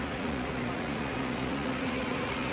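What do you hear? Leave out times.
Seoul Line 4 subway train running past the platform behind the screen doors: steady running noise of wheels on rail with a low hum.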